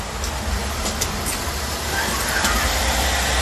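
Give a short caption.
A car driving past on the road.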